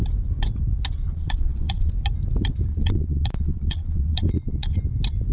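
Small hand pick striking rock and oyster shells to chip wild oysters loose: sharp, evenly spaced taps, about two and a half a second, over a steady low rumble.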